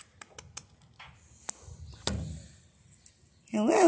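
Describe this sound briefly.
Mostly quiet.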